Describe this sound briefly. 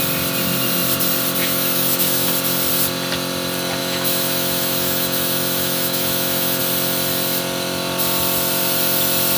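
Gravity-feed air spray gun hissing steadily as it sprays finish onto a wooden door, over a steady hum of tones.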